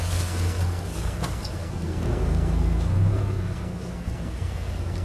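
Fishing boat's engine running with a steady low drone, under wind on the microphone and the wash of the sea.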